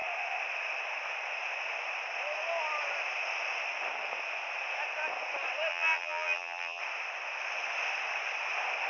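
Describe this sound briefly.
Steady rush of whitewater rapids churning around a raft, with small splashes now and then.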